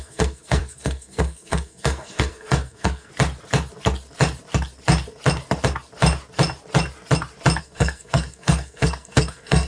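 Hand shock pump worked in quick, short, even strokes, about three a second, each stroke a brief knock and puff of air. It is pumping a Fox shock's IFP chamber with air through a nitrogen needle, with the pressure nearing 450 psi.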